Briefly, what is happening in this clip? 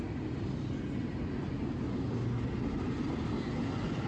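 Freight cars of a CSX train, tank cars and intermodal well cars, rolling past: a steady rumble and rattle of steel wheels on rail.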